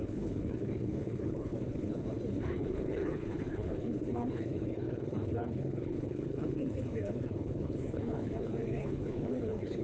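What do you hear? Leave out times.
Small motorcycle engine running at low speed as the bike rolls along and pulls up, with a steady low rumble.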